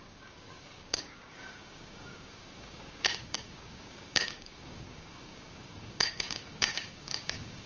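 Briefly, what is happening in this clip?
Sharp, short clicks and clinks, about fifteen in all, in scattered groups.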